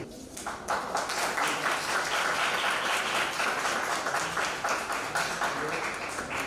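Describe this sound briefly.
Audience applauding.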